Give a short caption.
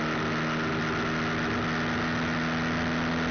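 Motorcycle engine running at a steady cruise.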